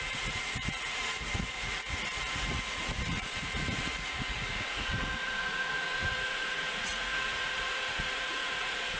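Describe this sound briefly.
Steady whine of machinery with several fixed tones over a hiss, with an irregular crackling rumble underneath, during welding work on a ship's anchor chain.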